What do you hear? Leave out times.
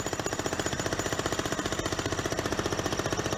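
Harbor Freight Hercules 66 lb electric breaker hammer running with steady, rapid hammering.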